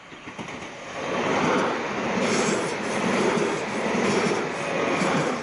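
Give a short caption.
Electric multiple-unit passenger train passing at speed.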